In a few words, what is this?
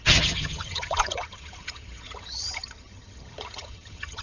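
water splashing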